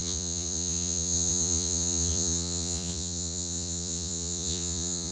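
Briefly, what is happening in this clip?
Insects chirring steadily at a high pitch in two bands.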